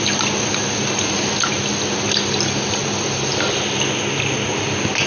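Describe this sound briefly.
Raw goat spleen being washed by hand in a steel bowl of water.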